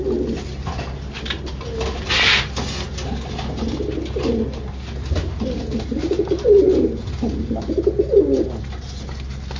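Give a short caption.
Beauty Homer pigeons cooing in bouts, low warbling coos that come again and again, over a steady low hum.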